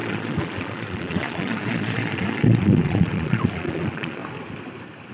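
Seawater surging and washing over rocks on a rocky shore, a steady wash with a louder low rumbling surge about two and a half seconds in that eases off toward the end.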